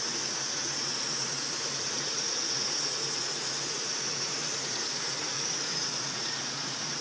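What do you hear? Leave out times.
Automatic carton folder-gluer (pasting machine) running with cartons going through its belts and rollers: a steady, high-pitched machine noise with a faint low hum underneath.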